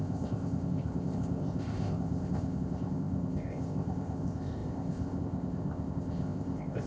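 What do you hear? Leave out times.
Steady electric hum and running noise inside an ER9-series AC electric multiple unit rolling slowly.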